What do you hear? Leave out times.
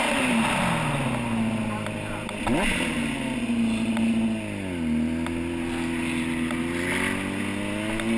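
Stunt motorcycle engine revving up and down as it is ridden.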